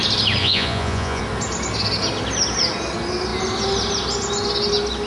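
Many small birds chirping and twittering in quick falling notes over a background hiss, with a steady low tone coming in about halfway through.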